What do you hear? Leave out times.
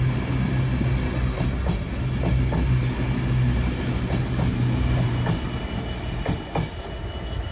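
Mark 4 passenger coaches of an LNER InterCity 225 set running past at close range: a steady low rumble with wheels clacking irregularly over rail joints.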